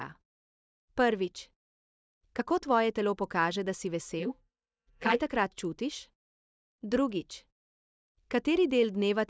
Speech > Solo speech
women, speech, questions, emotions, cards, happiness. The sounds were created using the WooTechy VoxDo app, where we converted the text with questions into an audio recording.